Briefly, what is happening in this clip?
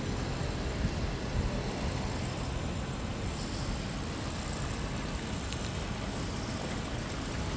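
Steady low rumble of distant road traffic.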